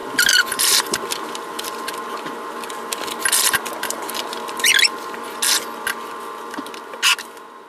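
Soapy water bubbling in short bursts as air is blown through a drinking straw into it, and foam bubbles crackling and popping as paper is pressed onto them.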